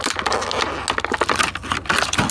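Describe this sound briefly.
Clear plastic toy packaging crinkling and crackling as fingers pick and peel it open by hand: a dense, irregular run of sharp crackles.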